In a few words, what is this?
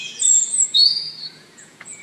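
bird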